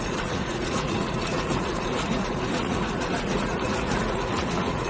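PRY-DP100 fully automatic paper cup making machine running at speed: a steady, dense mechanical clatter of rapid ticks from its cup-forming turrets over a constant hum.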